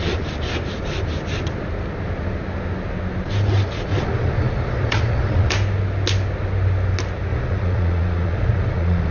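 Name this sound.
hand tool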